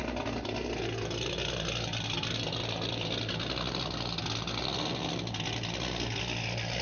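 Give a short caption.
Pickup truck engines running with a steady low rumble.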